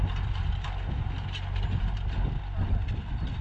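Diesel tractor engine running steadily under load, pulling a disc harrow: a steady low drone with a hiss over it.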